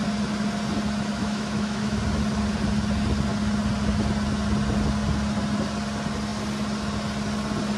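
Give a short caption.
Bangka's inboard engine running steadily while the double-outrigger boat cruises: a constant drone with a strong low hum, under an even hiss.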